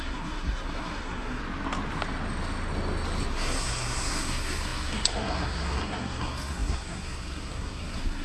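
Street traffic: cars driving along a town road, over a steady low rumble.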